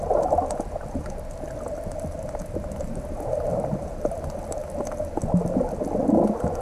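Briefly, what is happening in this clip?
Underwater sound picked up by a submerged camera while snorkelling.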